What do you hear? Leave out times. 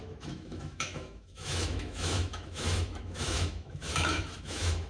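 Cucumber grated on a stainless-steel box grater.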